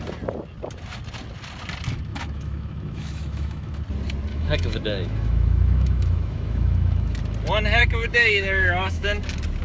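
Pickup truck running and driving, heard from inside the cab: a steady engine and road rumble that gets louder from about halfway through, with a short stretch of voice near the end.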